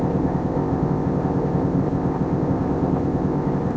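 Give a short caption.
Steady cabin roar of an Airbus A320-214 in cruise flight.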